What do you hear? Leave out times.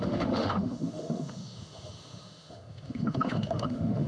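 A scuba diver breathing through a regulator underwater.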